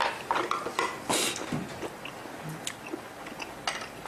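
Scattered light taps and clicks of chopsticks and tableware against plates, with a short louder rustle about one and a half seconds in, as meat is wrapped with vegetables for tasting.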